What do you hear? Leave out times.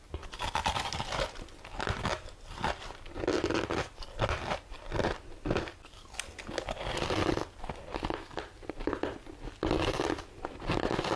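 Person biting and chewing clumped chunks of crushed ice: irregular crisp crunches, several close together at times, with brief pauses between bites.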